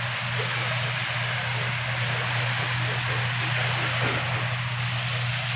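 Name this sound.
surf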